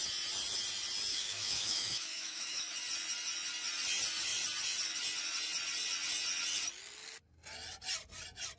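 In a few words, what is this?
angle grinder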